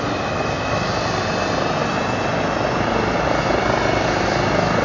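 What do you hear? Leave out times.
ADAC air-rescue helicopter running up on the ground before lift-off: a steady rotor beat under a high turbine whine that slowly rises in pitch, the whole sound growing gradually louder.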